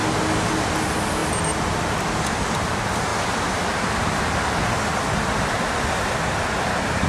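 Heavy ocean surf breaking, a steady rushing noise with no rhythm.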